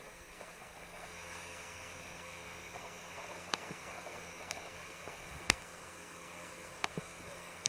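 A few sharp clicks over a steady hiss and light scratchy rustling; the loudest click comes about two thirds of the way in, with smaller ones before and after it.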